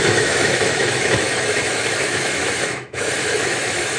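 Braun hand blender's motor running on its chopper attachment, chopping vegetables: a loud steady whirr that cuts out briefly about three seconds in and then starts again.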